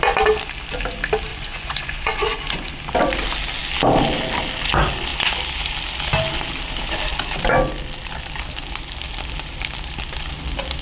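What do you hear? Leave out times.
Venison steaks and onions sizzling in pork fat in cast iron pans on a wood stove, a steady hiss throughout. A metal spatula and fork scrape and knock against the cast iron as the food is turned.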